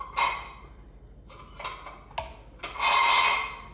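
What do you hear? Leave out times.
Seasoning rub being shaken from a shaker container in repeated rattling shakes.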